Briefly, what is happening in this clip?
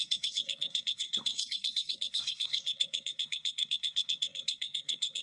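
Lovebird giving a long, unbroken ngekek: a very rapid, high chattering trill that runs on without a pause.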